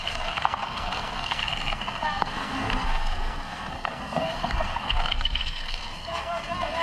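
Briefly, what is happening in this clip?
Fire hose nozzle spraying a jet of water, a steady hiss, with people shouting over it throughout.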